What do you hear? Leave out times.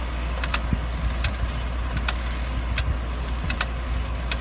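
Tractor engine running steadily as it pulls a 4-row vegetable seedling transplanter.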